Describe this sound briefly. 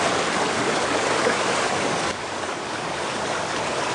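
Fast mountain stream rushing over rocks, a steady even rush of water.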